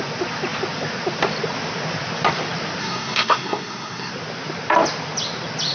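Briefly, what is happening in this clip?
Dry branches knocking against each other as firewood is handled, in sharp irregular knocks, with a chicken clucking.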